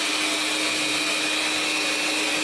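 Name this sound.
robot vacuum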